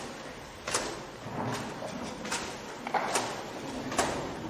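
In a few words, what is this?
knocking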